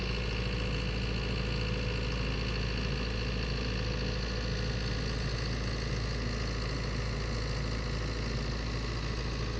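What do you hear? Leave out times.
Skid-steer loader's engine running steadily while it lifts a load on its forks.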